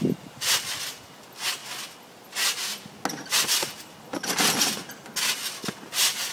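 Trampoline springs and mat creaking and rasping with each bounce, about once a second, as someone jumps on it, with a couple of sharp knocks near the end.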